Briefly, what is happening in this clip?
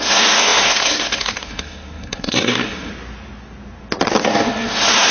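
Turbulent Terror, a category 3 combination Roman candle cake, firing a series of about nine shots.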